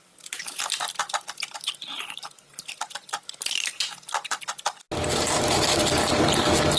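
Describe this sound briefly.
Close-up eating sounds.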